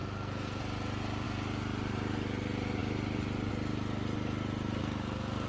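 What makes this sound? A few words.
tiller engine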